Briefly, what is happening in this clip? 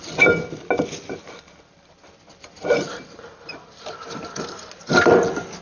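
Caliper wind-back tool clicking, knocking and scraping against a Ford Transit Mk7 rear brake caliper as it is worked to screw back a stiff piston. The sounds come irregularly.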